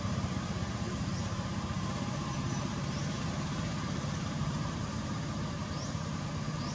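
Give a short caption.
Steady low rumble of a running engine, even in level throughout.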